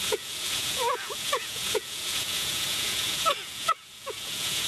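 A woman sobbing: short, broken, whimpering cries in quick irregular gasps, over a steady rushing hiss of background noise.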